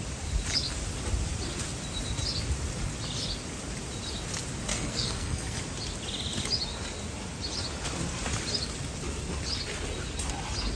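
Goldfinches giving short, high twittering calls, scattered about once a second, with one buzzier call about halfway through, over a low wind rumble.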